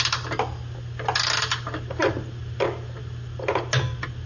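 Click-type torque wrench on an extension tightening the transmission pan bolts: two short bursts of ratcheting, then four sharp single clicks in the second half, the wrench clicking off at its 12 ft-lb setting.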